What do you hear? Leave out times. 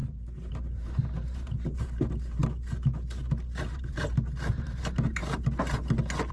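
Speed transducer being twisted and worked loose by hand in its through-hull fitting, with many clicks and knocks of handling.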